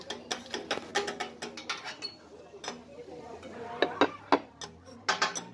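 Metal spatulas clacking and scraping on a steel teppanyaki griddle: a quick run of sharp clicks that thins out for a second or so in the middle, then picks up again with a few louder clacks.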